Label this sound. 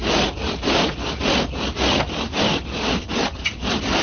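carpet scrubbing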